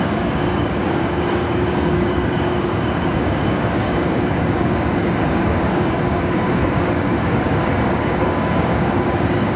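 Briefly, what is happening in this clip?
Freight train of tank wagons rolling slowly over the rails as it draws in to stop, a steady rumble throughout.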